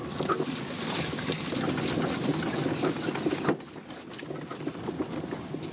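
Fiat 126p (maluch) driving over a rutted dirt road, heard from inside: its small air-cooled two-cylinder engine runs under steady road noise with constant rattling and knocking. There is a sharp knock about three and a half seconds in, after which it goes a little quieter.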